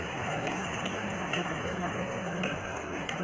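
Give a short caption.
Jalebi batter frying in hot oil in a kadhai.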